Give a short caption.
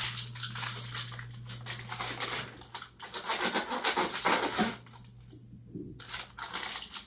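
Plastic snack bag of prawn crackers crinkling and rustling as it is opened and handled.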